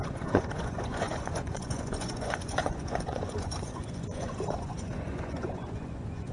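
Choppy wind-driven waves lapping and splashing in shallow water, a run of irregular small splashes over a light wash of noise.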